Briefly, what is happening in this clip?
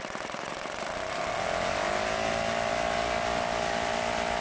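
OS FS-120 Surpass four-stroke single-cylinder glow engine running at high speed while turning a 15x8 propeller, with a rapid, steady firing rattle and no bearing noise, on freshly replaced bearings.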